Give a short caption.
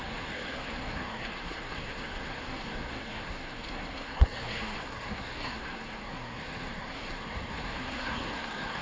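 Whitewater rapids rushing and splashing around a kayak as it is paddled downstream.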